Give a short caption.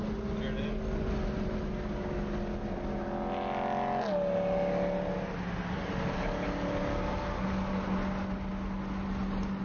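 BMW M3's V8 heard from inside the cabin at freeway speed: a steady engine drone over road noise.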